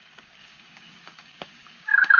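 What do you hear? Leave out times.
Wild turkey gobbler gobbling, three bouts of two or three gobbles each.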